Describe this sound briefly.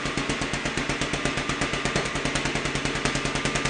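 Vacuum tube Tesla coil running in staccato mode, its sparks from the topload snapping in a rapid, even train of sharp cracks.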